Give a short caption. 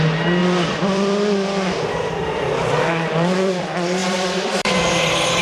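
Rally car engine revving hard through a tight tarmac corner, its pitch repeatedly dropping and climbing again as the driver lifts, shifts and gets back on the throttle.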